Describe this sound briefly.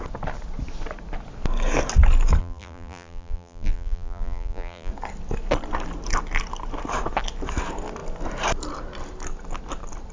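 Close-miked eating: chewing and biting on spicy fried noodles and cheese rice, with many small clicks of chopsticks and a spoon against a stone pot.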